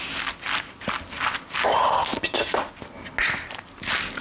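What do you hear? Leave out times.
Wooden spoon mixing rice with a seasoned cockle topping in a large ceramic bowl: irregular sticky, squishing stirring sounds with clicks and scrapes of the spoon against the bowl.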